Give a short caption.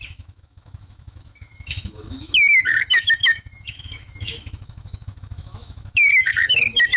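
Caged orange-headed thrush singing.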